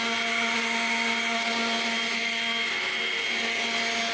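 Handheld electric leaf blower running flat out with a steady whine over a rush of air. It is switched off near the end, and its pitch drops as the motor spins down.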